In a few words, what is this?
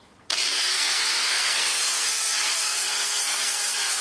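angle grinder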